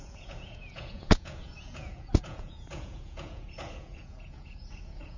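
Two sharp, short clicks about a second apart, over faint bird chirps and quiet outdoor background.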